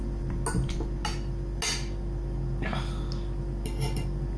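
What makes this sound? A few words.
chopsticks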